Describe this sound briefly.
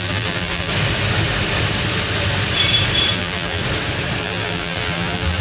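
Truck diesel engine running steadily under way, heard from inside the cab, with road and cab rattle noise and a thin high whine that dips and returns a few times.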